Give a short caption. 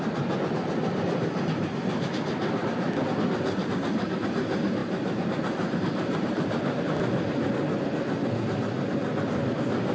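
Narrow-gauge steam train hauled by Rhaetian Railway G 4/5 No. 108, heard from an open carriage window.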